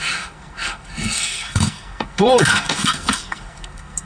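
A plastic PCB holder and its clamps being handled, with a sharp click a little under two seconds in. This is followed by about a second of a short wordless vocal sound.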